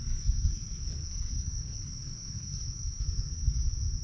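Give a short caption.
Insects trilling steadily at one high pitch, over a low rumble.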